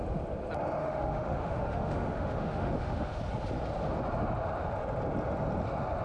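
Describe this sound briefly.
Skateboard wheels rolling over asphalt.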